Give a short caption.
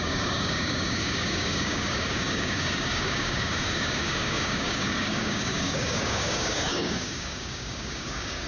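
Fighter jet engines at full power during a carrier catapult launch of an F/A-18: a loud, steady jet noise.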